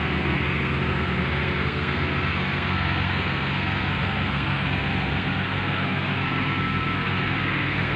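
Farm tractor's diesel engine running steadily and hard under load as the tractor crawls through deep mud.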